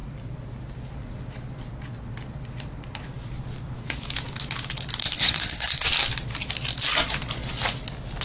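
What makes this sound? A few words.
foil wrapper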